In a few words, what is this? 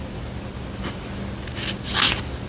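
playing cards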